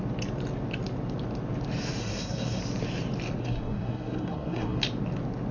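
A person biting and chewing a fried chicken drumstick close to the microphone, with small wet clicks throughout. There is a brief crackly crunch a little over one and a half seconds in and a sharp click about five seconds in.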